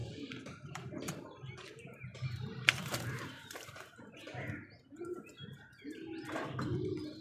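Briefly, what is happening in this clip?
House crows feeding from a plastic bowl: scattered sharp knocks of beaks striking the bowl, wing flaps and bird chirps.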